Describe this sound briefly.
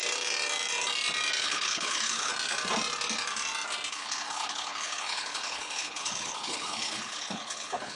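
Chevrolet 327 small-block V8 running, heard close up in the engine bay, with a busy metallic rattling clatter over the steady engine note.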